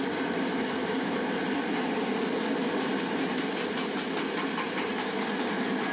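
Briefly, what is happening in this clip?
Freight train of timber-loaded stake wagons rolling past, a steady rumble of steel wheels on the rails.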